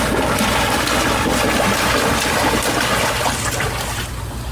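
Pool water splashing and sloshing as children swim and thrash beside an inflatable ring float, with many small splashes; it dies down to softer lapping near the end.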